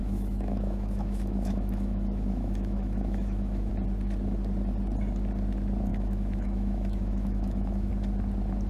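Cat purring: a steady, unbroken low rumble, with a few faint soft clicks over it.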